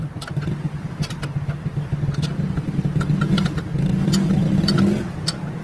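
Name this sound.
engine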